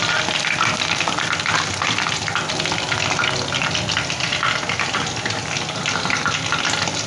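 Masala-coated rohu fish pieces deep-frying in hot oil in a kadhai: a steady crackling sizzle, with a wire strainer moving through the oil as the fried pieces are lifted out. There are a couple of sharper clicks near the end.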